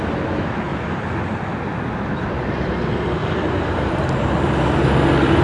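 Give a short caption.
Four-engine Boeing 747 on final approach.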